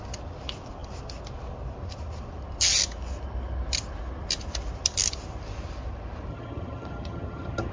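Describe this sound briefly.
Hand ratcheting screwdriver driving a screw back in to fasten a hood bug deflector, its ratchet clicking. A few scattered clicks come first.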